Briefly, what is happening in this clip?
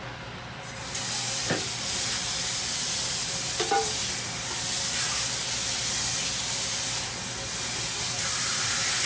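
Kitchen sounds.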